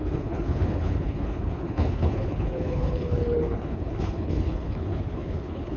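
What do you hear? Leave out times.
R188 subway train running on the 7 line, heard from on board: a steady low rumble and rail noise that fades gradually.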